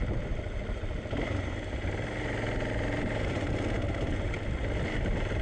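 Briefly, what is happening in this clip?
Motorcycle engine running steadily while the bike is ridden along a dirt road, with continuous low rumble from wind and the road.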